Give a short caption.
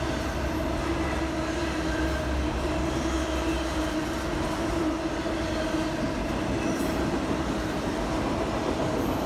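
Freight train of enclosed autorack cars rolling past close by: a steady rumble of wheels on rail with a steady ringing tone held through it.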